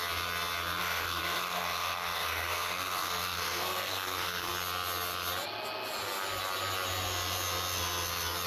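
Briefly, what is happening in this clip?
Clicks and knocks of a flap disc being fitted onto an angle grinder.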